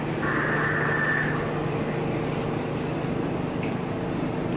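A New York City subway train standing at the platform with its doors open, its equipment giving a steady low hum. About half a second in there is a brief, higher hissing sound lasting about a second.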